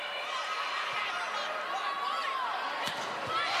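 Volleyball rally in an indoor arena: steady crowd noise with sneakers squeaking on the court and a sharp smack of the ball being hit about three seconds in.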